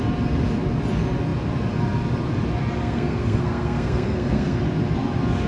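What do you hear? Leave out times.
Passenger coaches rolling slowly past as a train pulls out: a steady rumble of wheels and running gear on the rails, with faint hums and a few scattered clicks.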